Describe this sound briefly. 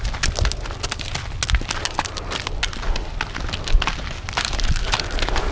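Hoofbeats of a young Missouri Fox Trotter filly walking on hard ground, an irregular run of short clip-clops, with occasional low rumbles.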